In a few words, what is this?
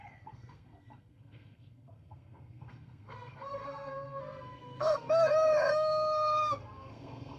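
rooster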